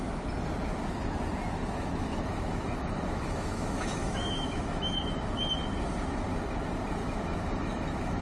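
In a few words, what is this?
diesel locomotive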